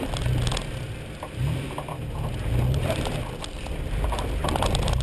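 Off-road 4WD engine revving in repeated surges while crawling over rock, with short knocks and scrapes from tyres and body on the rocks.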